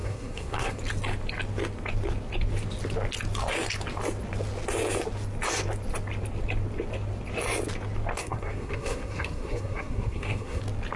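Close-miked mouth sounds of a person biting and chewing sticky braised pork, with many short wet smacks and clicks over a steady low hum. It all cuts off abruptly near the end.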